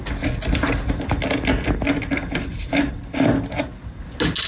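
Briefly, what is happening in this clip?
Screws being undone from a laptop's bottom case by hand and screwdriver: irregular small clicks, taps and rubs of metal on the case.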